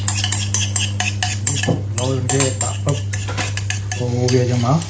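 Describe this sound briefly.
Egg and bitter melon mixture frying in an oiled pan.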